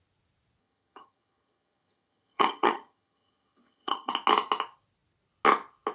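A woman's stifled laughter behind her hand, coming in short bursts: a pair, then a run of several quick ones, then two more near the end.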